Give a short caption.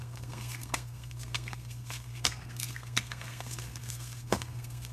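Bare hands crushing reformed gym chalk: a steady dry crumbling and crunching of soft chalk chunks and powder.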